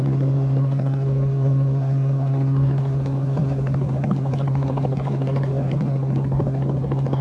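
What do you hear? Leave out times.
Robinson R44 helicopter in flight, heard from inside the cabin: its rotor and six-cylinder piston engine make a loud, steady drone with a strong low hum.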